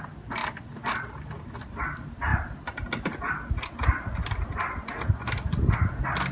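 Ratcheting screwdriver backing screws out of a plastic housing cover: a run of irregular ratchet clicks and short scraping turns, about one or two a second.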